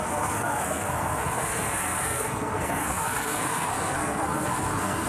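Steady rush of a small waterfall cascading over rocks, an even hiss without breaks.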